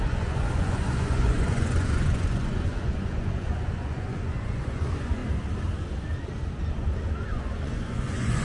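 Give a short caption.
Street traffic ambience.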